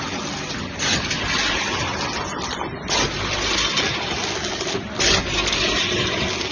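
Measuring-cup vertical form-fill-seal packing machine running, a steady mechanical clatter with a short loud burst of noise about every two seconds, three times, repeating with the machine's cycle.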